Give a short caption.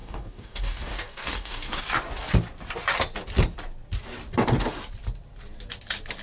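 Cardboard trading-card hobby box being opened and its foil packs handled: crinkling and rustling of the foil wrappers, with several sharp knocks of packs and box on the table.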